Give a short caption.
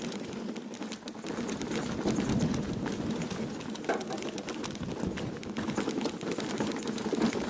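Steel hardtail mountain bike rattling over a rocky trail on a descent.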